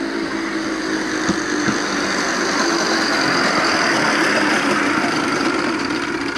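A motorcycle-driven rail cart passing close by: its motorcycle engine running steadily under the rushing, rattling noise of the cart rolling on the rails. It starts suddenly, is loudest in the middle and fades near the end.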